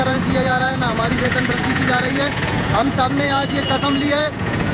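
Mostly speech: a man talking in Hindi into a microphone, over a steady background of outdoor noise.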